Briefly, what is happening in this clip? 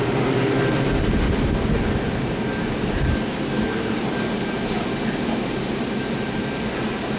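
KONE EcoDisc machine-room-less elevator in use.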